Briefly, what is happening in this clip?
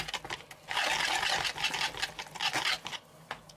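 Wire whisk beating buttercream in a plastic bowl, mixing in green food colouring: fast rattling strokes of the wires against the bowl, lighter for a moment.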